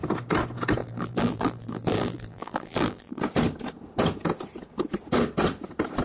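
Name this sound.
cutoff wheel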